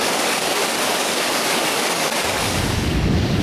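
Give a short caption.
Waterfall pouring down a rock face: a steady, even rush of falling water.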